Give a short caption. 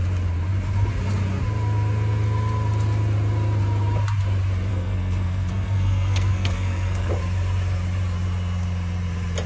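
Lamborghini Aventador SV's naturally aspirated V12 running at low revs, a steady deep drone, while the car is moved slowly onto a car-transporter trailer.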